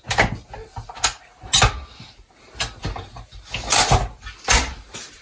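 Plastic and metal clicks and knocks of a stand mixer having its attachment changed and its head lowered and locked: about half a dozen separate sharp knocks, the loudest two near the end.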